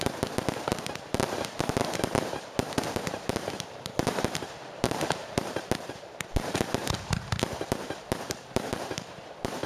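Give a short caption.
Aerial firework shells from a professional display bursting in a rapid, unbroken stream of bangs and crackles.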